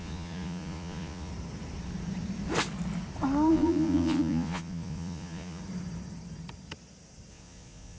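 Pitching wedge striking a golf ball on a full fairway shot: one sharp crack of club on ball almost three seconds in. A drawn-out voice follows for about a second, and then a few faint clicks.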